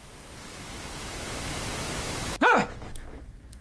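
A steady hiss swelling louder over about two and a half seconds, cut off by a single short, loud cry.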